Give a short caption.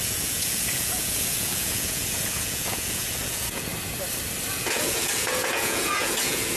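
Steak sizzling on a hot gas-fired stainless-steel grill: a steady frying hiss.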